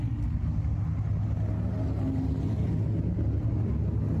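Ferrari V8 supercars, a 488 and then a 458 Spider, driving slowly past with a steady, low exhaust note.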